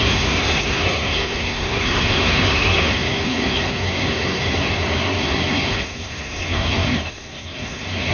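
Metal lathe running while its cutting tool turns down a spinning brass bar: a steady scraping hiss of the cut over the hum of the lathe motor.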